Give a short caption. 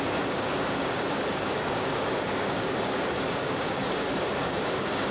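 Aerospatiale helicopter in flight, heard from inside the cabin: a steady turbine whine of several high tones over the low hum of the rotor and engine.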